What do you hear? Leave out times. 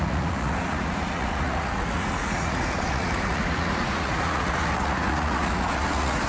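Urban road traffic: cars and other vehicles passing on a city street.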